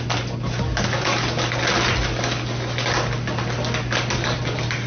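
Crinkly plastic snack bag of pork rinds rustling and crackling as a hand digs into it, with dense, irregular crackles.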